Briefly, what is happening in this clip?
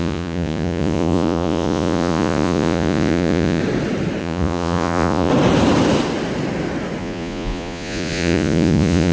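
Small sea waves breaking and washing up a sandy shore.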